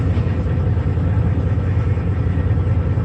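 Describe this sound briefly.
Heavy diesel machinery running steadily, a low even drone heard from inside a log truck's cab.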